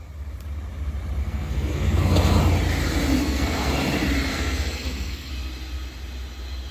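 A short train passing close by: the rumble and rush of its wheels on the rails build to a peak about two seconds in and then fade away as it goes past.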